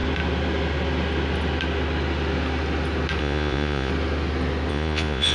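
A steel spoon scooping whisked yogurt from a glass bowl into the curry, giving a few sharp clinks spaced over the seconds. A steady mechanical hum runs underneath.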